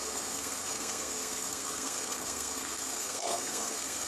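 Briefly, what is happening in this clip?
Thick mustard-paste curry of drumsticks and potatoes bubbling in a pan at the boil: a steady sizzling hiss with scattered pops.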